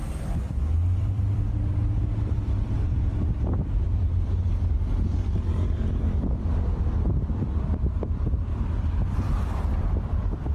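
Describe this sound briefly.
Steady low rumble of a car's engine and road noise, heard from inside the cabin while riding in traffic.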